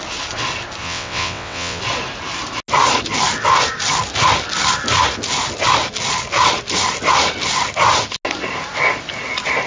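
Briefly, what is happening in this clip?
Stone roller rubbed back and forth on a wet stone grinding slab (shil-nora), grinding spice paste.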